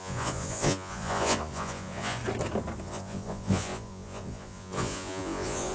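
Truck cab door unlatched with a sharp clunk about half a second in, followed by scuffs and knocks as someone climbs the metal steps into the cab.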